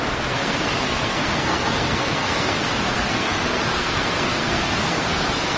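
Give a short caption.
Steady rush of a small mountain creek running over rocks.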